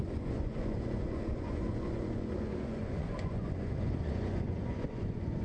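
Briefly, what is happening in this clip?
Go-kart engine running at racing speed, heard from the driver's seat, its pitch rising and falling as the kart goes around the track.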